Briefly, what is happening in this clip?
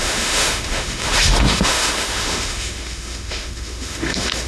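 Items being handled in a cardboard box.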